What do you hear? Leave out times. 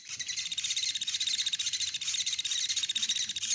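Pygmy woodpecker ('pelatuk beras') calls from a bird-trapping lure recording: a dense, high, rapid chattering that runs on without pause.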